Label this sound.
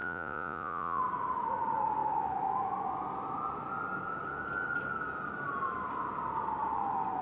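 siren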